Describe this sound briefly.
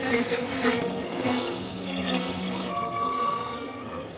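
Diesel-electric locomotive (DEL 7368) hauling a Mugunghwa-ho passenger train into a station.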